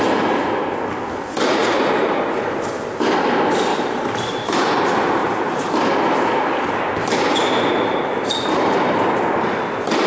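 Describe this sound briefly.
Tennis ball hit back and forth in a groundstroke rally.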